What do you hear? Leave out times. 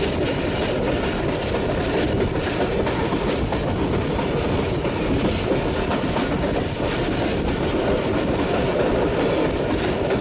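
Jaffar Express passenger train running steadily across a river bridge: the rumble and clatter of the coach's wheels on the rails.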